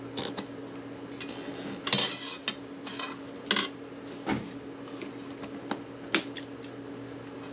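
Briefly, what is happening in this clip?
Tyre levers clinking and knocking against the rim of a Kawasaki W650's spoked front wheel as a new tyre's bead is levered on by hand: irregular metallic clinks.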